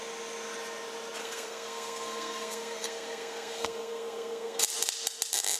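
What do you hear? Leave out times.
A steady machine hum.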